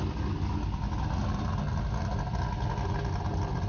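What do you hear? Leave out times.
A 1998 F-body's LS1 V8, freshly fitted with an LS6 intake manifold, being started.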